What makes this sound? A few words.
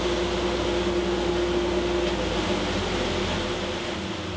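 table saw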